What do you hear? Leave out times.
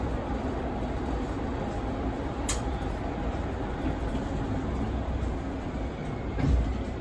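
Cabin drive noise of a Mercedes-Benz Citaro 2 city bus under way: steady low engine and road rumble.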